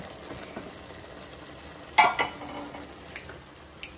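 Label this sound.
frying pork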